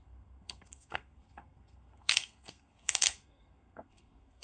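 Product packaging being handled and opened: a handful of short, sharp rustles and scrapes, the loudest two about two and three seconds in.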